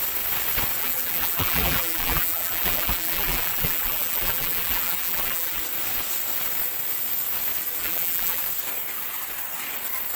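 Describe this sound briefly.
Oxy-fuel cutting torch cutting through thick steel plate.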